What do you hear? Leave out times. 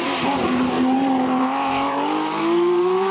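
Classic Porsche 911 rally cars' air-cooled flat-six engines revving hard and shifting up through the gears, one car after another, on a tight twisty road.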